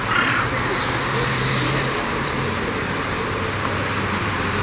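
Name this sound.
traffic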